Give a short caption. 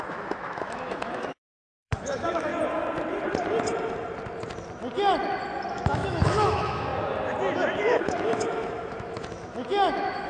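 A futsal ball being kicked and bouncing on a hard indoor court, with scattered sharp knocks and players shouting in an echoing hall.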